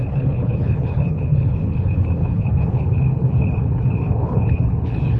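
Outdoor evening ambience: a steady low rumble with a thin, high chirp repeating about five times a second.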